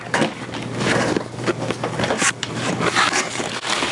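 Cardboard toy packaging being opened by hand: the box and its flaps scraping, rubbing and crinkling in many short, sharp strokes.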